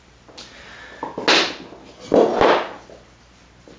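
Plastic PPR pipe pieces and the mitre saw's hold-down clamp being handled on the saw's table: a loud scraping clatter, then two sharp knocks about a quarter second apart.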